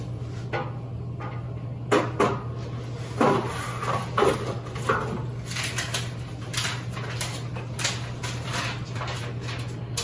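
Packaging and aquarium accessories being handled by hand: irregular rustling, clicks and light knocks of plastic and cardboard, busiest in the first half and again near the end, over a steady low hum.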